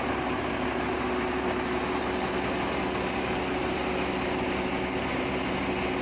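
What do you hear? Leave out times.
Diesel engine of a Doosan wheel loader idling steadily while its raised bucket holds an engine on a chain: a constant, unchanging hum.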